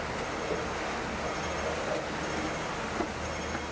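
Steady street traffic noise around a Hong Kong double-decker tram standing still, with a low steady hum underneath and a faint knock about three seconds in.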